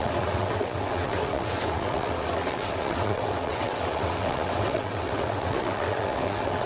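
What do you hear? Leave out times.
Passenger train running steadily along the track: a constant rolling rumble with frequent clicks of the wheels passing over rail joints.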